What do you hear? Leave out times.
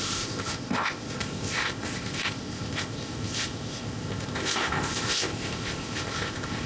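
Handling noise from sheets of insulation being fitted and pressed by hand against a sailboat's inner hull: light rustling, with several sharp knocks scattered through, over a low steady background hum.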